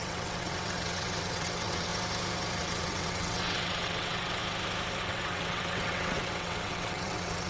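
2006 Honda Civic's four-cylinder engine idling steadily, heard up close in the engine bay, with the A/C fan running. The A/C is switched on but the compressor clutch is not engaging, so no compressor kicks in.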